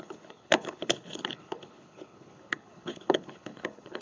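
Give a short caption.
Irregular sharp clicks and taps of a small metal screw and a screwdriver against a plastic RV marker-light fixture as its mounting screw is fitted.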